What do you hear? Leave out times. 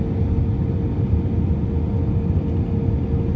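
Cabin noise inside an Airbus A320 descending on approach: a steady rumble of its IAE V2500 engines and the airflow, with a steady hum-like tone running through it.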